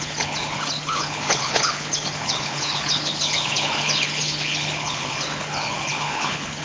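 Small birds chirping and singing outdoors, a quick run of short high calls again and again, over a steady low hum.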